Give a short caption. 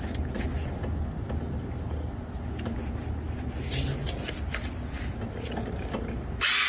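The 7.2-volt battery gear pump in a SprayMate Shower MAX spray gun whines steadily under the hiss of the spray.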